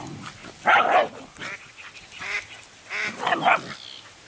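Small dogs barking in short bursts while play-fighting, the loudest bark about a second in and a quick run of barks near the end.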